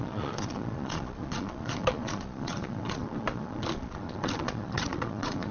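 Small precision screwdriver turning a screw down into a laptop's metal CPU heatsink bracket: a faint, irregular run of small clicks, several a second.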